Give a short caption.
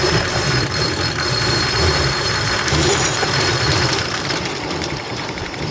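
Sailing yacht's sheet winch and rigging being worked while the sails are set.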